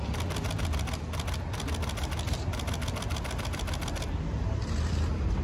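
Camera shutters firing in rapid bursts, about ten clicks a second for some four seconds, with a brief break near one and a half seconds in, over steady street traffic noise.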